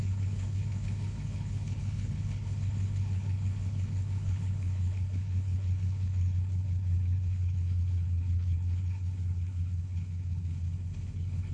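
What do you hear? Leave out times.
Ford 289 small-block V8 with FiTech throttle-body fuel injection idling steadily while warming up from a cold start. A ticking off the left bank comes from a loose rocker arm.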